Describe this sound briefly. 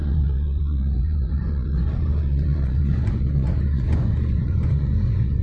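Car engine and tyre noise heard from inside the cabin while driving.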